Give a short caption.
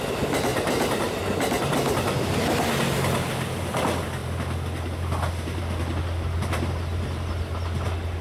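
Twilight Express Mizukaze, a diesel-electric railcar train, passing at speed.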